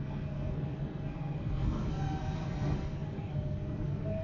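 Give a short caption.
A vehicle running: a steady low drone with a few faint steady tones above it.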